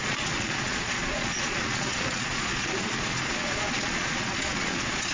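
Scrambled egg frying in oil in a stainless steel wok: a steady sizzle with scattered crackles and pops of the hot oil.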